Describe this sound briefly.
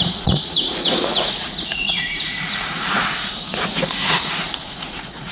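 Small songbird singing a quick run of about eight high, downward-slurred notes.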